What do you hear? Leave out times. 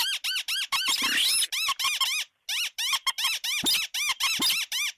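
Bird-lure recording mixing the calls of rails and crakes (swamphen, crake and rail).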